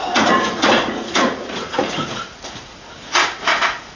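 A handful of short, sharp clicks and knocks spread out, with three quick ones close together near the end.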